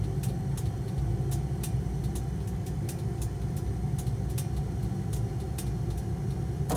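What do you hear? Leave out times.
Trane gas-pack heating unit running after burner ignition: a steady mechanical hum and rumble with faint, rapid ticking.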